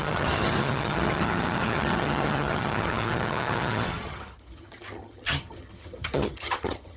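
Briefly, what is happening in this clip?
Busy road traffic noise: vehicles running and passing, with some wavering pitched sounds in the mix. It cuts off abruptly, leaving a quiet room with a few sharp clicks and knocks.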